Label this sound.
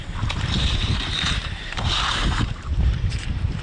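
ice scraper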